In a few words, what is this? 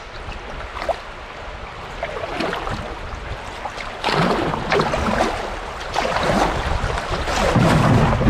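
kayak paddling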